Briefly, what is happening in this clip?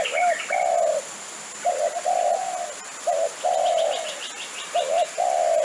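Spotted dove cooing over and over in short repeated coo phrases.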